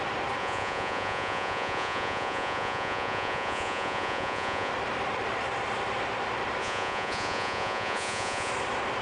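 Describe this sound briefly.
Steady hiss of high-pressure water spray in a truck wash bay over a steady mechanical hum.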